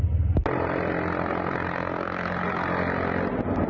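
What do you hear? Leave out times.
Military helicopter's rotor chopping low and steady.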